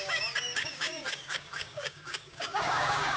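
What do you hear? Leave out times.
A man snickering and chuckling close to a handheld microphone, in quick repeated bursts.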